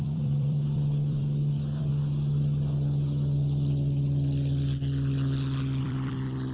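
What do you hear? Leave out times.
Supermarine Spitfire's V12 piston engine running steadily in flight, a deep even drone.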